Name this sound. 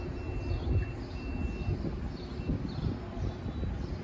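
light rail train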